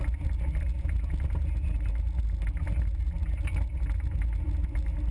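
Suzuki Samurai off-road vehicle's engine running steadily at low trail speed, a loud low rumble, with scattered light rattles and knocks from the vehicle over the rough dirt trail.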